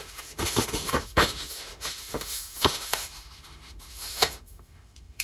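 Paper cards and envelopes being handled and slid together with their packaging: light rustling of card stock with several short crinkles and taps, the sharpest about two and a half seconds in.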